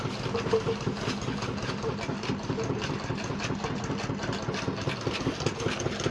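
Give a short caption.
Small generator engine running steadily with a fast, even beat, powering a rice-flaking (chura) machine.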